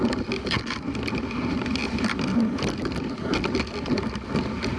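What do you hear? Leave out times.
A dog sled running over a packed snow trail: a steady hiss of the runners with frequent clicks and rattles.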